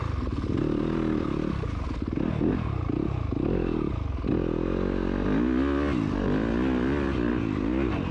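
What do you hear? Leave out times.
Yamaha YZ250FX dirt bike's four-stroke single-cylinder engine at full riding effort on a trail loop, its pitch climbing and dropping over and over as the rider opens the throttle and backs off between corners.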